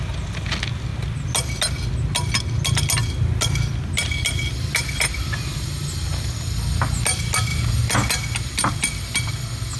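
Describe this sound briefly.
Sharp metallic taps in quick runs of several strikes: a track inspector's hammer knocking on the steel rail and its fastenings to check them. A low steady rumble runs underneath.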